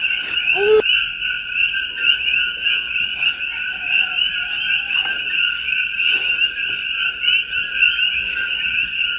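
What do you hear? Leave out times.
Dense night chorus of coqui frogs: many overlapping two-note calls blend into a steady, shrill chirping din.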